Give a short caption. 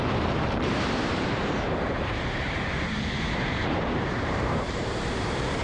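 Wind buffeting the camera microphone during a skydive descent, a steady loud rush.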